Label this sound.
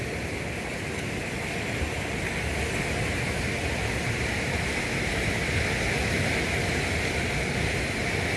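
wind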